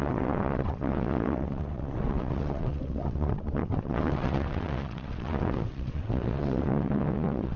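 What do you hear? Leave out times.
Wind buffeting the microphone of an action camera on a mountain bike rolling along a paved road, a loud rumbling rush that swells and dips unevenly.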